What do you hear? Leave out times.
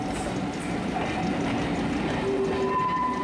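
Class 33 diesel locomotive and its coaches pulling away: a low diesel rumble and wheels clattering over rail joints.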